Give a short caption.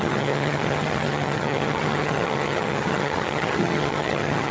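Steady rush of running water, an even hiss with no breaks, and a few faint low tones ringing under it.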